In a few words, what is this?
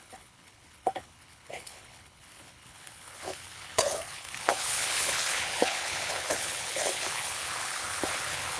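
frying food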